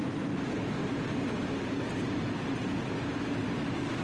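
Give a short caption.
Freight train of open-top wagons rolling steadily past: a continuous rumble and rattle of wheels on the rails that stays at one level throughout.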